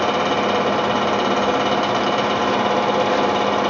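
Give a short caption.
Space heaters running together: a steady, unchanging mechanical drone with a constant hum.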